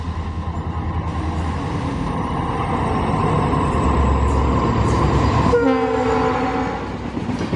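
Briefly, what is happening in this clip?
Train drawn by an Indian Railways WAP-7 electric locomotive growing louder as it approaches.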